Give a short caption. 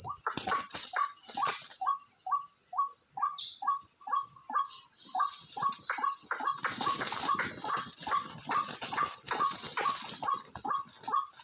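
White-breasted waterhen calls.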